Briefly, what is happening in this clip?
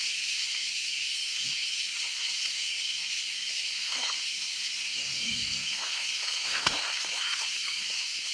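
Shallow river water running and trickling, steady throughout, with a few small knocks.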